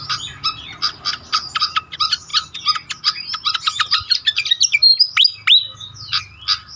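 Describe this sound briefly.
Malaysian pied fantail singing: several bursts of rapid, squeaky chirping notes with short pauses between them.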